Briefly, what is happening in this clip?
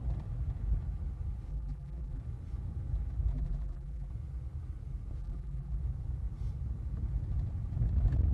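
Car driving slowly on an unpaved dirt road, heard from inside the cabin: a steady low rumble of engine and tyres, with a few faint ticks scattered through it.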